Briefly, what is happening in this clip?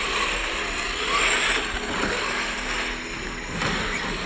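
Radio-controlled cars running on a track, their motors and tyres making a continuous whirring noise that swells and fades as they pass.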